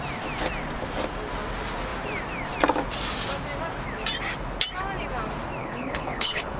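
Metal utensils clicking and scraping at a street crepe stall, a handful of sharp clicks over a steady street-traffic hum.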